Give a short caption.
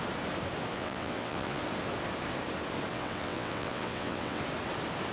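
Rushing water of a mountain waterfall and rocky stream.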